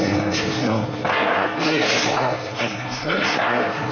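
Voices chattering in a pool hall, with several sharp clicks of pool balls striking one another.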